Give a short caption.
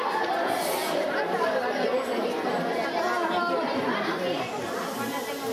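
Many children's voices talking and calling out at once, a steady chatter with no single clear speaker, echoing in a large hall.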